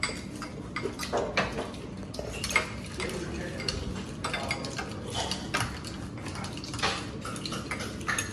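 Spoons clinking and scraping against glass cups while eating dessert: many small, irregular clinks.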